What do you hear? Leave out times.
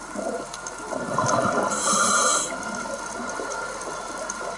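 Scuba diver breathing through a regulator underwater.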